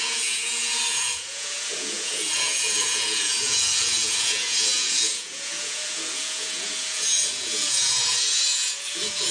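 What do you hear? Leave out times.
A power grinder working on metal.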